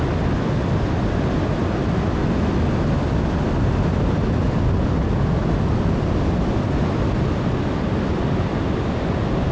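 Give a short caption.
Ocean surf breaking and washing around jetty rocks, with wind on the microphone: a steady rush of noise, heaviest in the low end.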